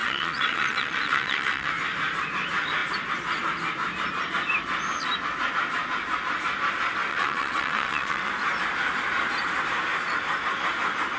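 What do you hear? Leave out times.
H0-scale model freight wagons rolling along the layout's track: a steady, fine rattle of small metal wheels on the rails.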